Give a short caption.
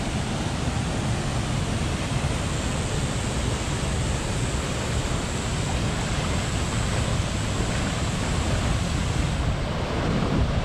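Havasu Falls pouring: a loud, steady rush of falling water, with wind buffeting the microphone.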